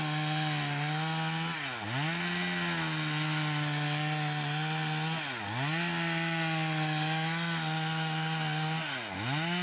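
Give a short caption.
Two-stroke chainsaw cutting into a rubber tree trunk at high revs.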